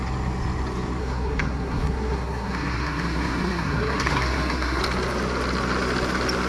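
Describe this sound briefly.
JCB 16C-1 mini digger's diesel engine running steadily while the digger works a soil pile.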